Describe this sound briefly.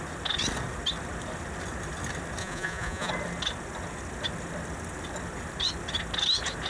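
Small caged finches chirping.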